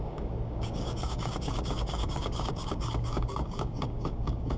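Windshield cut-out wire being drawn through the urethane adhesive around the glass, rasping in quick regular strokes, about five a second, starting about half a second in and slowing slightly near the end.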